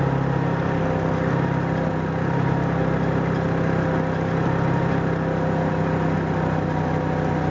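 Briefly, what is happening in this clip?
Scooter-tow winch engine running steadily at an even pitch, its pull held back to tow a hang glider low.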